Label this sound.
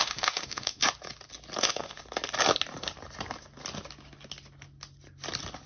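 foil wrapper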